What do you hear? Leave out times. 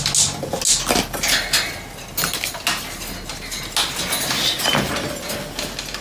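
Green-cheeked conures clicking and tapping at their toys and the cage.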